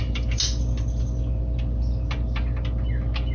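Scattered light metal clicks and taps, one sharp click about half a second in, as a lifter-removal tool is worked into a lifter bore of a Ford 292 Y-block V8, over a steady low hum. From about halfway through, a bird chirps a quick run of falling notes, about four a second.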